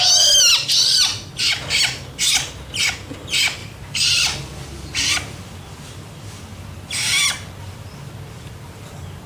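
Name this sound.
shrike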